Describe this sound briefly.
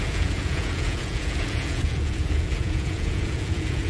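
A truck's engine and tyres on a wet highway, heard from inside the cab: a steady low drone with road hiss.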